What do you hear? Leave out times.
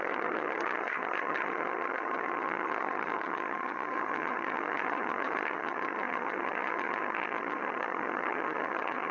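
Portable AM radio on a weak 1140 AM signal, giving loud, steady static hiss. Faint steady tones come through beneath it.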